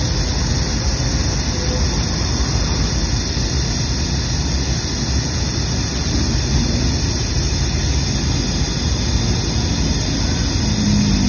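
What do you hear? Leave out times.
Aerosol can of SABALON hair spray spraying continuously with its valve held down, giving a steady hiss.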